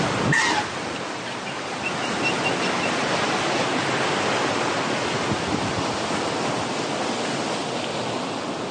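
Steady rushing of a river in flood, fast muddy water. A short, sharp, high cry with a falling pitch cuts in less than half a second in.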